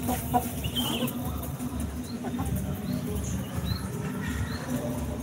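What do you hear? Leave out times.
Free-range chickens foraging, with soft, faint clucks and a few faint short high chirps over a low steady background.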